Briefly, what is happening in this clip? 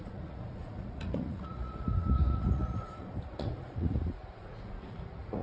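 Mitsubishi passenger lift: a few clicks.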